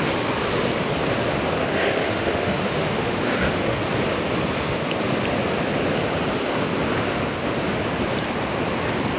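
Small waves on a reservoir washing against the shore in a steady rush of water noise, the water choppy rather than calm.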